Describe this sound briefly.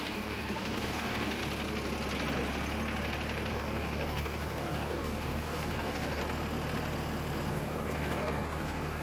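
Deutz tractor's diesel engine running steadily at working speed, with a rear-mounted rotary mower driven off the power take-off.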